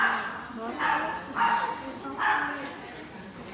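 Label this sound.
dog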